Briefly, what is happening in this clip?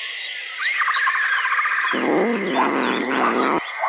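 Outdoor chorus of chirping insects and bird calls over a steady high drone.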